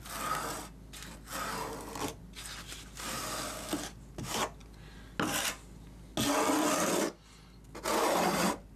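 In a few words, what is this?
trowel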